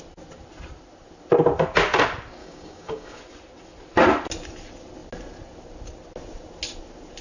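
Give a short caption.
Wooden cabinet panels handled on a tiled floor.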